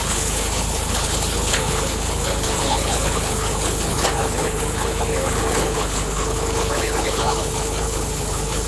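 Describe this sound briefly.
Tractor diesel engine running steadily under load while pulling a tractor-mounted groundnut digger through the field.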